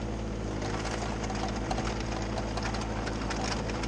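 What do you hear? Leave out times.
Komatsu mini excavator's diesel engine running steadily under load, with gravel crunching and scraping under its blade and bucket.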